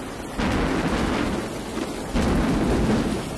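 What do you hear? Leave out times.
Thunder over steady rain.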